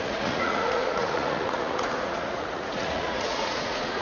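Murmur of spectator chatter, with a few sharp, isolated clicks of a table tennis ball.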